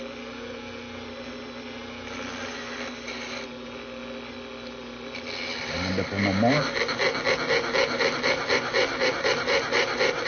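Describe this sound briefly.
A rotary tool is running with a length of thin 304 stainless steel tubing spinning in its collet while the tubing is being cut by hand.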